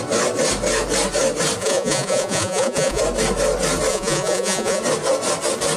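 Hand saw cutting through the corner of a small wooden box in fast, even back-and-forth strokes.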